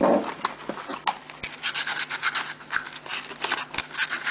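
A small cardboard knife box being opened by hand and its contents slid out: cardboard scraping and rubbing, then quick bursts of crinkly rustling from the paper wrapping.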